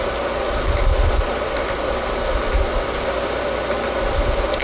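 A few faint computer mouse clicks, spread out one at a time over a steady, faint background noise.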